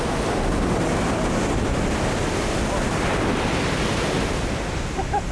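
Surf breaking and washing up the beach, with wind buffeting the microphone; the wash swells a little around the middle.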